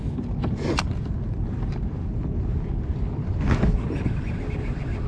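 Wind rumbling on the microphone on open water, steady throughout. Two short sharp sounds come through, about a second in and near four seconds in.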